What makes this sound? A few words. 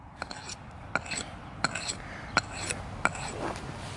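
knife scraping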